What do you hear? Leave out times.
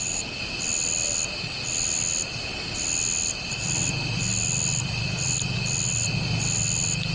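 Night insects calling: a steady high-pitched chorus of trills.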